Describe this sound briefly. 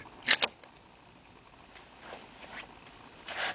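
Metal clicks and short scrapes from the parts of a Bailey patent bench plane being handled, as the blade and cap iron are set onto the frog and the cam-lock worked.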